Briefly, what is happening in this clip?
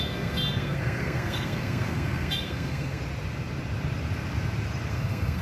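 Steady rumble of road traffic passing on a city street.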